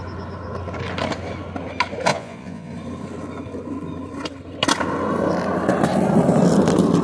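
Skateboard wheels rolling, with sharp clacks of the board hitting the ground several times, the loudest a little before five seconds in. The rolling grows louder after that.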